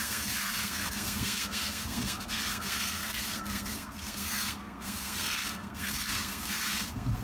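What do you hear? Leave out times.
Wad of paper towel rubbing oil around the inside of a hot Lodge cast iron skillet in repeated scratchy wiping strokes, re-oiling the pan to season it against rust.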